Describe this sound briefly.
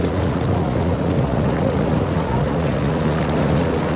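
Outboard motors of center-console boats running at speed, a steady engine drone over the rush of hull spray and waves.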